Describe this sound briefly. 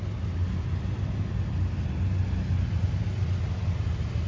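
Police motorcycle escort and a hearse driving slowly past, a steady low engine and road rumble, with a crowd murmuring.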